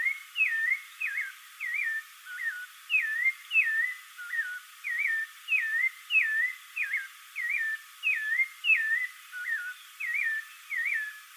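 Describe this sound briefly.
Spectacled thrush singing.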